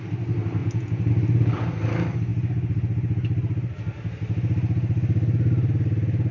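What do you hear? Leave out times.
A small engine running steadily at idle, with a low, fast, even pulsing throughout.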